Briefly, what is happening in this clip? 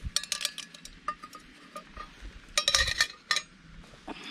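Metal camp cookware being handled: a metal cup and a lidded pot clink and scrape as they are nested together.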